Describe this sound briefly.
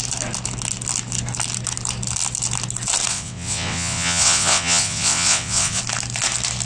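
Clear plastic packaging bag crinkling as hands open it and pull a folded mask out.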